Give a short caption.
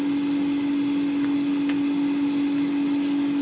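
A steady mechanical hum with one fixed pitch, with a few faint light clicks as small metal airbrush parts are handled in a plastic case.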